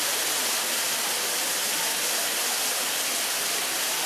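Steady, loud rushing noise with no breaks or strokes, like falling water.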